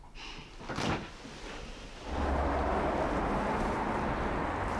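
A single sharp knock about a second in. Then, from about two seconds in, a steady wash of outdoor street noise with distant traffic and a low hum.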